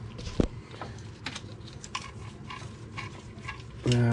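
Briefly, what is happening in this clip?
Scattered light clicks and rustling of wiring connectors and plastic loom being unclipped and pulled through a car's engine bay.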